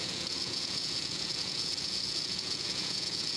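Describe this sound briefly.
Motorcycle riding at highway speed: steady wind rush over the microphone with the bike's engine running under it, its pitch drifting slightly.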